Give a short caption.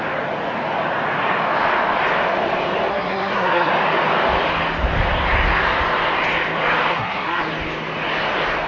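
Boeing 737-800's CFM56-7B turbofan engines running at taxi power as the airliner taxies past: a steady jet rush that swells and eases as it goes by.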